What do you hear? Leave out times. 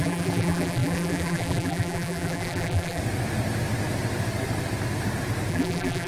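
Full-size Ford Bronco's engine running at low revs as the truck crawls through a deep rut, its pitch stepping up and down with the throttle.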